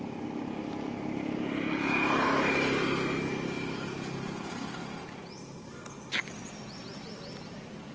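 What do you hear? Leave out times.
A motor vehicle passing by.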